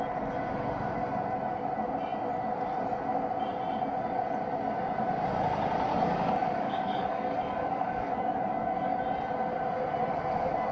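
Steady ride noise from inside an electric tuk tuk on the move: a held, even electric-motor whine over road and traffic noise, with a few short high chirps from the street.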